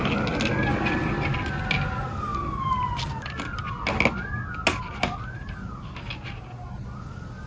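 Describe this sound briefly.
An emergency-vehicle siren wailing, its pitch sweeping slowly down and up.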